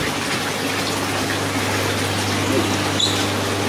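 Steady running water with a low, even hum underneath; a brief faint high tone sounds about three seconds in.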